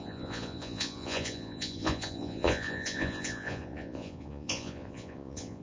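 Fingers mixing and squeezing cooked white rice on a plate: faint, irregular soft clicks and squishes.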